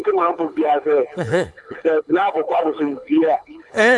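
Speech: a person talking, with the narrow, thin sound of a telephone line.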